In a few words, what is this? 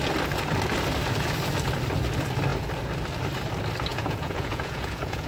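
dog chewing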